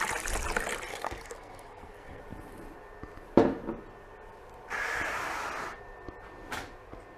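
Water poured from a glass jug splashing over a rubber-covered lens into a plastic basin, simulated rain that stops about a second in. Dripping and handling follow, with one sharp knock of the glass jug set down on the table a little before the middle, about a second of hiss later, and two smaller knocks near the end.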